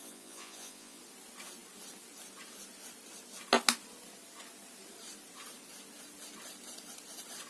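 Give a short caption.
Scattered sharp clicks and light clinks from small hard painting things handled during watercolour painting, about a dozen.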